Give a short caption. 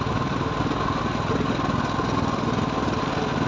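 Homemade circular sawbench running steadily while its blade rips a mahogany log lengthwise. The hiss of the cut rises over the machine's drone in several passes.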